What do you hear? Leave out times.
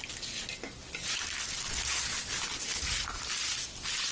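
Fresh cilantro sprigs rustling and crackling as handfuls are piled onto a pan of malatang with gloved hands, in several bouts of rustling with small crisp snaps.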